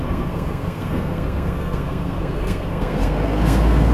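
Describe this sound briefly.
Scania N94UD double-decker bus heard from inside the lower deck: the diesel engine and automatic gearbox pulling under kickdown, with a whine that climbs in pitch as the bus accelerates.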